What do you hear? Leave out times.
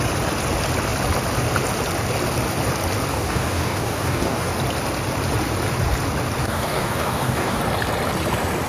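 Steady rushing of flowing water from a mountain stream, an even hiss without breaks.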